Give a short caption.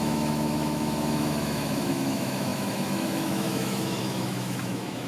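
Single-engine propeller plane's piston engine and propeller, heard from inside the cabin as a steady drone.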